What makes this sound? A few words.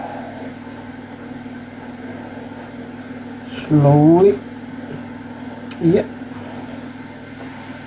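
room hum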